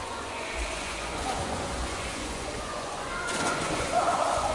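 Swimming pool crowd ambience: many blended voices echoing with water sloshing and splashing, swelling a little louder about two-thirds of the way through.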